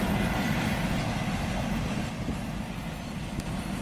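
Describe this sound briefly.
A long rake of open freight wagons rolling past close by: a steady rumble and clatter of steel wheels on the rails.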